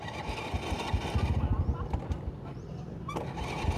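Small motorbike engine running at low revs with a steady low putter, coming in about a second in and growing louder near the end.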